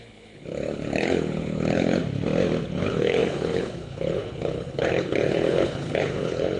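Trail motorbike engine revving in uneven bursts, suddenly getting loud about a second in.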